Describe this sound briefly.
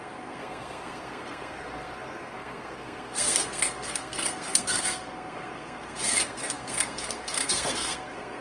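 Industrial sewing machine stitching slowly in short runs.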